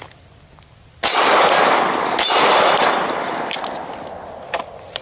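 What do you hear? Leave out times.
Two pairs of gunshots.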